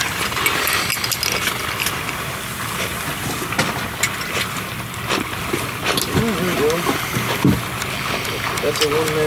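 A dog swimming with a duck in its mouth, the water sloshing and splashing steadily as it paddles. A few sharp clicks cut in, the loudest about three-quarters of the way through.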